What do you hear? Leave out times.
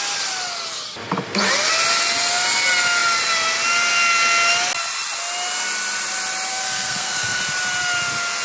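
An electric woodworking power tool whining steadily as it cuts wood, its pitch sagging and recovering under load. The sound breaks off abruptly and picks up again several times.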